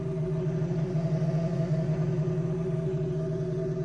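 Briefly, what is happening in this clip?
Supercharged 1.8-litre VVT four-cylinder Miata engine with an M45 supercharger, running at a steady idle with no revving.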